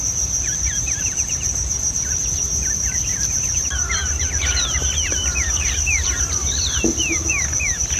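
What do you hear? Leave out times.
A steady, high-pitched insect drone, with bird calls over it: many short falling notes in quick runs, coming and going. A low hum lies underneath.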